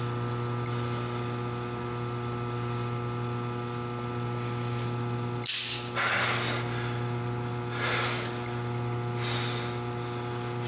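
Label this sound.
hum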